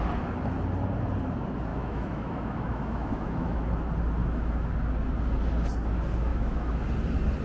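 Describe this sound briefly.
Downtown street traffic: cars and other vehicles driving past at close range, a steady low engine and tyre rumble.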